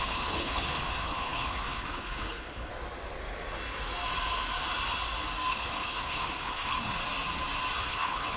recorded june 4, 2008. - project: "hasenbrot - a private sound diary"